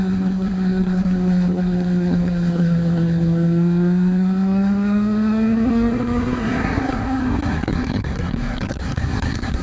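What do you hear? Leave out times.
Yamaha XJ6's inline-four engine running on the road, its pitch rising and falling with the throttle through the bends, over steady wind noise on the helmet microphone.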